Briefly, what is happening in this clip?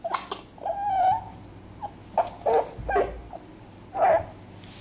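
Fennec fox making grumpy, annoyed sounds: a quick run of sharp clicks.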